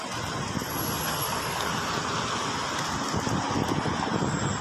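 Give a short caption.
Road traffic on a city street: cars driving past, a steady rumble of engines and tyres.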